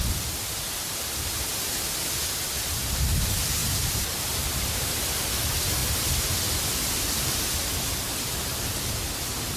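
Korean silver grass (eulalia) stalks and plumes brushing together in the wind, a steady dry rustling hiss. Gusts of wind rumble low on the microphone.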